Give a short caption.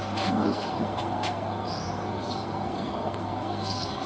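Six-week-old Old English Sheepdog puppies playing, giving a few short squeaks and grunts over a steady low hum.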